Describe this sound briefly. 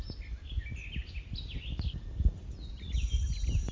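Several birds chirping and whistling in quick, overlapping high-pitched calls, over a low rumble with a few sharp knocks.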